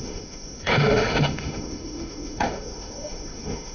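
A metal spatula and baking tray clanking in an oven: a light knock at the start, a sharp clank with a brief scrape about a second in, and another knock near the end. A steady high-pitched chirring of crickets runs underneath.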